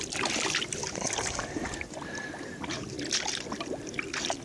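A dog wading and pawing in shallow water among rocks, hunting a fish: irregular small splashes and sloshing.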